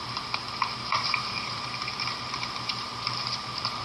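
A Muscovy duckling's feet pattering on a laminate floor: a few light scattered clicks and taps, the loudest about a second in, over a faint steady high whine.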